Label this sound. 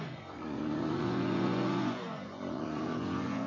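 motorcycle engine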